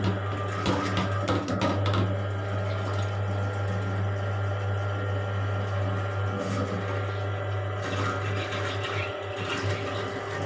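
Electric drain-cleaning machine's motor running with a steady low hum while water splashes and swirls down a bathroom floor drain as the blockage clears.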